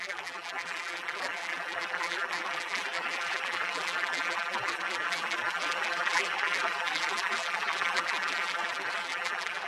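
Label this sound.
audience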